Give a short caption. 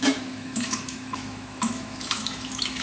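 Soaked tofu skin squeezed out by hand over a stainless steel bowl, water dripping and splashing into the bowl in a few short spatters.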